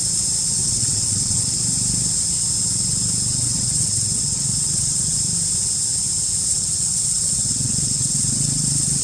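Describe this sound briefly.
A steady, high-pitched drone from an outdoor insect chorus.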